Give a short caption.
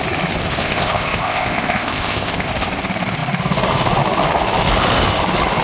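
Military helicopter hovering low overhead, its rotor and engine noise loud and steady.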